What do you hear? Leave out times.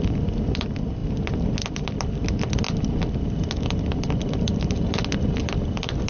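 Wood fire burning: frequent, irregular sharp crackles and pops over a steady low rumble of the flames.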